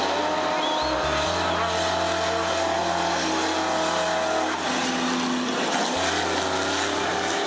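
Off-road race truck engines running hard on a dirt track, their pitch holding high and then dropping and changing about four and a half seconds in as a truck lifts off and gets back on the throttle.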